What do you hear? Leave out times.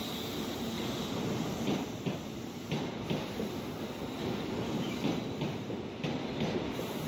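GWR high-speed train (Class 43 diesel power car with Mk3 coaches) running past along the platform, its wheels clicking over the rail joints.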